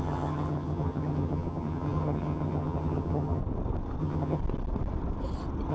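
Royal Enfield Himalayan motorcycle on the move: a steady rumble of wind on the microphone, with engine and road noise beneath it.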